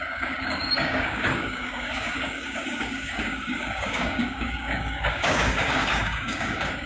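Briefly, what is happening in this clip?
Komatsu PC78US mini excavator's diesel engine and hydraulics running steadily as it digs.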